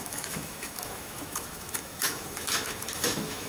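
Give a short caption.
Irregular small clicks and rattles as 16mm film is threaded by hand through a 1945 Optikotechna Opefon projector, its film gate and sprocket roller guides being opened and closed.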